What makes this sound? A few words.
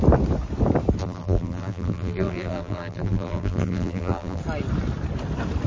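wind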